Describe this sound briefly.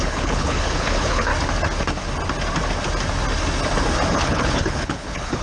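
15-inch gauge steam locomotive running, close up on its pipework, with a steady rush of running noise.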